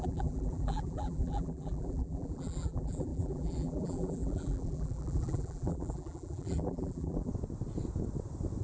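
Motorcycle engine running while under way, mixed with a dense low rumble and flutter of wind on the microphone.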